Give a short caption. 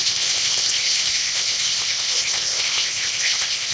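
Fish frying in hot oil in a wok: a steady sizzle, with a few sharp clicks scattered through it.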